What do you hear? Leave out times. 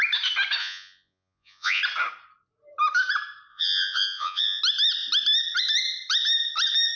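Cockatiel singing and chattering.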